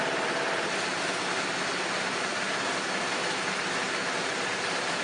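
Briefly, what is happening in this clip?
UGT-10 multi-purpose crop thresher driven by its diesel engine, running steadily while threshing and cleaning quinoa.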